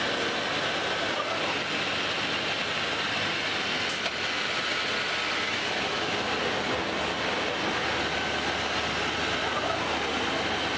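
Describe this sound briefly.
CNC panel drilling machine running, its drill head moving over a board with a steady mechanical noise and a faint whine that comes and goes. Behind it is the constant din of a busy exhibition hall with background voices.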